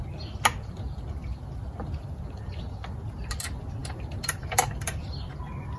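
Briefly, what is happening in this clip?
Scattered small clicks and taps of hand tools and parts on a 7.5 hp Mercury outboard's engine as its fasteners are tightened, over a steady low rumble.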